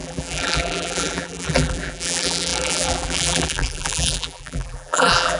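Rustling and handling noises of someone climbing out of the back of a car, with one sharp click about two seconds in.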